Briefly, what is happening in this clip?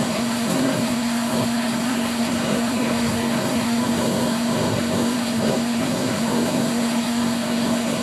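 Steady electrical hum over an even hiss, holding a constant low pitch with a fainter higher tone above it and no change throughout.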